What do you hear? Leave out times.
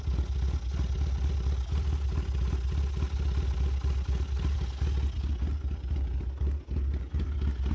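Single-cylinder engine of a Chinese 250cc ATV running in neutral.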